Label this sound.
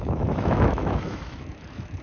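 wind noise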